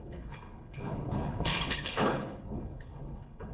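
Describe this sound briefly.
Hi-Lift jack being pumped by its handle.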